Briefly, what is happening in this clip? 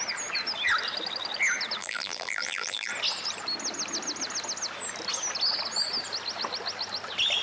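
Songbirds singing without a break: a dense mix of sharp chirps, fast trills and short whistled notes.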